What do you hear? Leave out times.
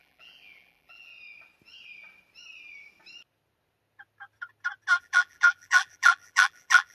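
Wild turkey calling.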